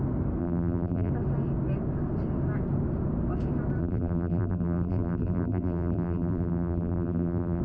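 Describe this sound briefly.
Steady, loud cabin noise of a Boeing 737-800 in flight, heard from a window seat beside the CFM56 engine: an even rush of airflow and engine noise with a constant low hum, and faint voices in the cabin.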